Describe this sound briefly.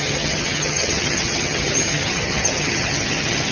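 Shallow stream running over rounded stones, a steady even rush of water with a few faint, brief high chirps now and then.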